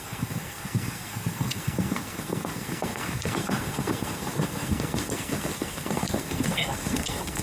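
A horse's hooves thudding on grass turf at a canter: a run of dull thuds with occasional sharper clicks.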